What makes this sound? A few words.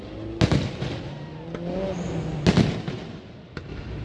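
fireworks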